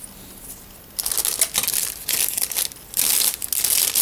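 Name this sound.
plastic bag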